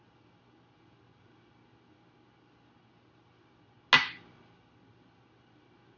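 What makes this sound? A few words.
drinking glass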